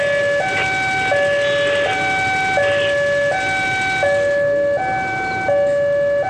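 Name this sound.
level crossing alarm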